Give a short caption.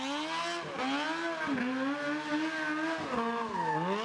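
Campagna T-Rex three-wheeler's BMW inline-six engine revved up and down hard while the car spins in a burnout, rear tyre squealing.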